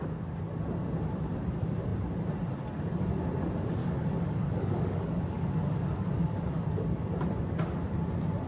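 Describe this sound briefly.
Postojna Cave's tourist train running on its track, heard from aboard an open car: a steady, loud running noise with light clicks from the wheels.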